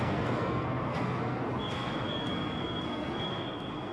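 Hydraulic CNC press brake running: a loud steady mechanical rush, joined about two seconds in by a high steady whine.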